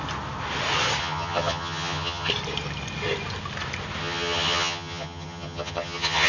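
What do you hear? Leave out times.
A utensil stirring and scraping through thick stew in the pressure cooker pot: a few soft rustling swishes with light clicks of metal on metal.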